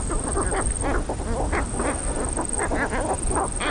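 Dense chorus of short, overlapping animal calls, many each second, over a steady high-pitched whine that drops out briefly once or twice.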